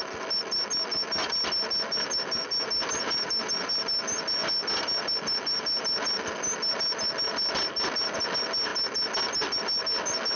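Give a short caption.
Rail motorcar (track speeder) running steadily along the track, loud and close, with its engine and a rapid, even clatter. A steady high-pitched whine runs over it.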